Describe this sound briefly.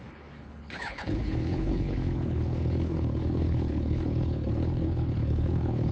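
Suzuki GSX-S1000's inline-four engine through an Arrow Pro Race titanium slip-on silencer.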